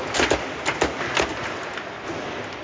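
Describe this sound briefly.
Foosball table in play.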